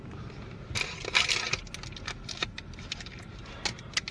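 Scattered light clicks and rattles, with a short rustle about a second in.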